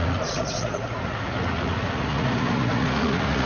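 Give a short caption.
Off-road 4x4's engine revving hard, its pitch climbing and dropping back over and over as the throttle is worked.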